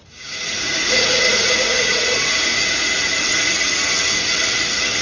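Band saw coming on about half a second in and running steadily with a hissing whir as it cuts through a walnut board.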